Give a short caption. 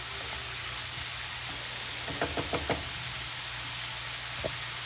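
Onions frying in oil in a pan, a steady sizzle.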